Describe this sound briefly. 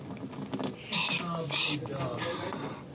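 Light clicks and ticks of a small metal charm and charm bracelet being handled at the wrist.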